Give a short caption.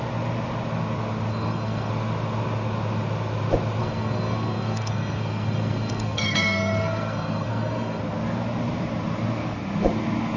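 Tata 4x4 truck's diesel engine pulling steadily up a steep, slippery mud slope, growing louder as the truck approaches.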